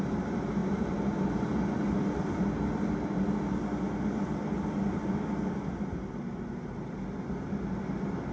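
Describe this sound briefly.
2018 Peterbilt 567 dump truck's diesel engine running steadily.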